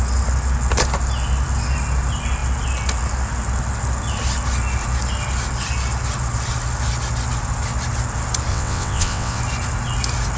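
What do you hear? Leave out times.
Towel wiping the edges and frame of a window screen held upright.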